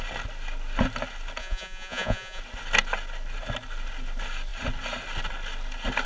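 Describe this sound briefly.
A landing net's mesh and metal frame rubbing and knocking against the microphone while it is handled.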